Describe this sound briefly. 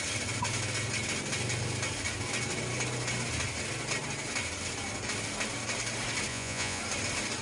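Steamer pot over a high gas flame with its water boiling: a steady low rumble and hiss, with a couple of small clicks.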